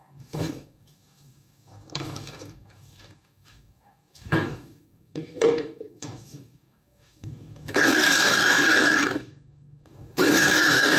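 Electric blender running in two pulses, a short one about seven and a half seconds in and a longer one about two seconds later, grinding green bird's-eye chillies, shallots, garlic and soaked dried shrimp into a paste. Before it, light knocks and clatter as the ingredients go into the plastic jug and the lid is fitted.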